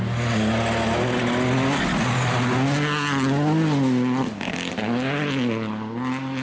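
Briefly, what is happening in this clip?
Škoda Fabia RS Rally2's turbocharged four-cylinder engine at full attack on gravel.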